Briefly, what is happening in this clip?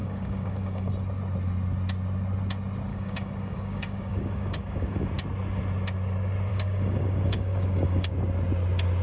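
Heavy diesel earthmoving machinery running steadily with a deep, constant drone.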